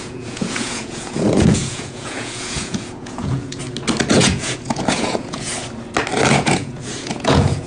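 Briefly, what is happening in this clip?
A sealed cardboard case packed with boxes being lifted, turned over and set back down on a table: scraping and rustling of the cardboard with several dull thumps.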